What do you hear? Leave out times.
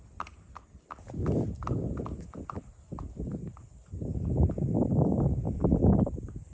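A horse's hooves clip-clopping on an asphalt road at a walk, in an irregular run of sharp clops.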